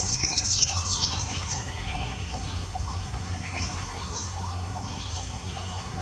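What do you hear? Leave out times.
Birds chirping.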